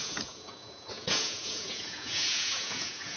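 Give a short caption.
An automatic edible-oil bottle filling and capping line running.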